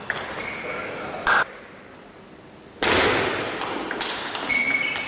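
Table tennis ball clicking sharply off the paddles and table during a rally, then crowd applause and cheering breaking out suddenly about three seconds in.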